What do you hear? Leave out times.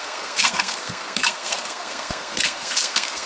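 Creek water running steadily over rocks.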